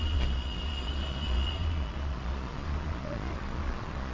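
Street traffic noise with a steady low rumble, and a thin, steady high-pitched squeal that stops about two seconds in.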